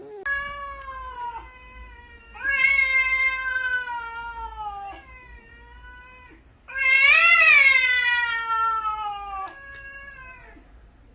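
A grey cat yowling in a series of about five long, drawn-out calls, each sliding down in pitch; the loudest, about seven seconds in, rises and then falls. The calls are a cat's threat yowl, made in a stand-off with another cat.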